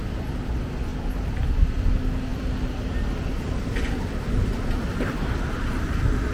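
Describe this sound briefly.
Street ambience on a narrow town street: a steady low rumble with an on-and-off hum, typical of vehicles passing or idling nearby.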